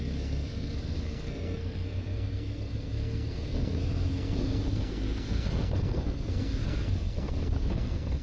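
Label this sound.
motorcycle engine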